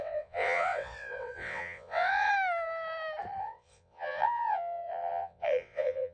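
A baby whining and crying in a string of drawn-out, high-pitched wails with short breaks between them.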